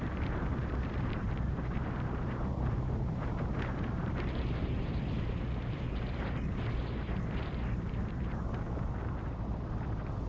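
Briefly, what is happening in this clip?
Car driving at steady speed: a constant low engine drone under road and wind rush.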